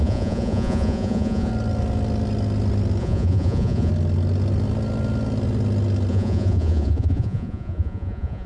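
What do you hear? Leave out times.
Detroit Diesel Series 60 straight-six diesel in an MCI D4500CT coach, running loud with a deep steady drone and pitch slowly gliding; its exhaust has a leak.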